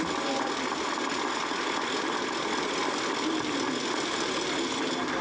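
A large audience applauding with steady, dense clapping, which stops near the end as the speech resumes.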